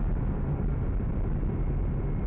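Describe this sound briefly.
Ferrari 360 Spyder's V8 heard from inside the cabin in a tunnel.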